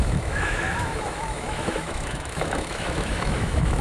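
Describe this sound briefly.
Mountain bike riding over a leaf-covered dirt singletrack: a steady low rumble of tyres on the trail.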